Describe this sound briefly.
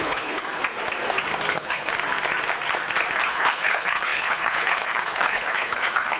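Crowd applauding.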